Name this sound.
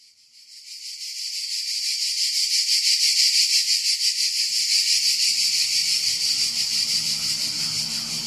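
insects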